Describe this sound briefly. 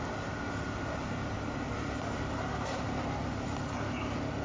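Airbus A330-300's jet engines idling as the airliner taxis slowly up to the gate.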